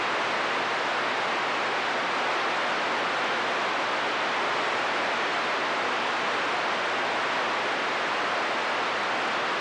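CB radio static: a steady hiss from the receiver between transmissions, with no voice on the channel.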